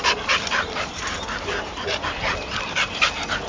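Three dogs roughhousing: panting, snuffling and scuffling in quick, irregular bursts.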